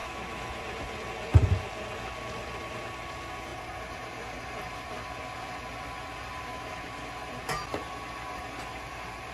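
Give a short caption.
Electric kitchen mixer running steadily, beating the eggs while sugar goes in.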